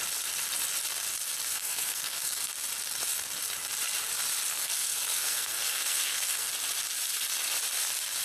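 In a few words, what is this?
frying steak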